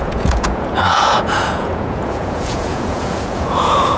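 A man's sharp, breathy gasp of astonishment about a second in, with a shorter breath just after it and a faint one near the end. A few light knocks come just before the gasp.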